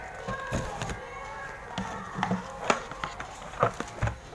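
Handling of a smartphone's packaging: paper inserts and the box are handled by hand, with several sharp taps and knocks as the contents are taken out.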